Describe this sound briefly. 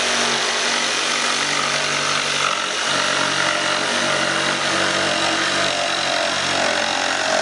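Ryobi battery-powered jigsaw cutting through plywood along a curved line.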